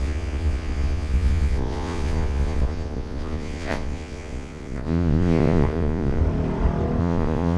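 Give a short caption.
Street traffic.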